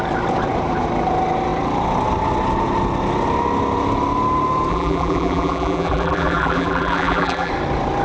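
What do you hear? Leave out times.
Go-kart engine running at speed, heard from on board the kart. Its pitch climbs and falls continuously as the kart accelerates and slows through the corners.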